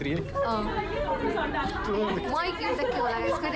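Speech only: several people talking over one another, one voice close and others around it.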